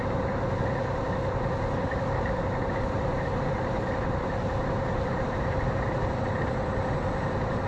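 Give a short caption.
Steady road and engine noise of a car driving at highway speed, heard inside the cabin through a dashcam microphone, with a steady humming tone running through it.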